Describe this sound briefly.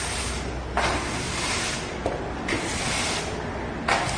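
Long-handled bristle broom sweeping a wooden parquet floor.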